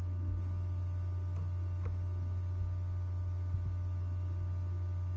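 Steady electrical hum on the recording, a low drone with fainter whining tones above it, broken by a few faint clicks.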